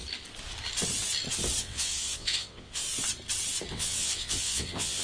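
Aerosol spray paint can spraying in a series of short bursts, about two a second, starting about a second in.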